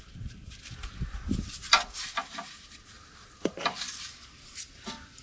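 Scattered light metallic clinks and knocks of tools and parts being handled, over a low rumble in the first couple of seconds.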